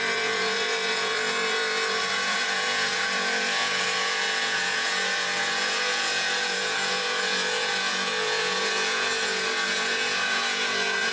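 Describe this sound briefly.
Einhell TC-TC 618 wet tile saw running with its blade grinding through a ceramic tile fed at a 45-degree angle.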